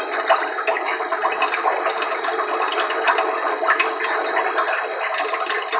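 Small, irregular splashes and drips of water as a hand moves through shallow water, over a steady background hum.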